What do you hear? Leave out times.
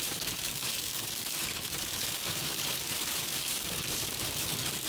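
Heavy rain pelting a car's roof and windshield, heard from inside the cabin: a loud, steady, dense hiss with a low rumble swelling underneath at times.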